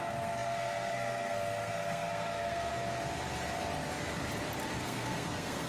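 A screw press running steadily: its electric motor and gearbox give several steady whine tones over a broad mechanical hum, and some of the tones fade out about two-thirds of the way through.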